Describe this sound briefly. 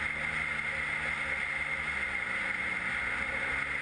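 Yamaha WR450F single-cylinder four-stroke enduro engine with an Akrapovič exhaust, under way and revving up and down.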